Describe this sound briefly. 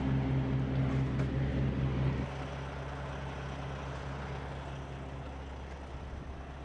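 Semi-truck diesel engine running steadily, its note shifting a few times.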